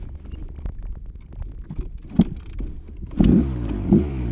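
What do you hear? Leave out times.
Dirt bike engine revving up and down several times as the bike pulls away, after a few scattered knocks and rustles. After an abrupt cut it becomes a steady rush of wind and engine noise from a motorcycle under way.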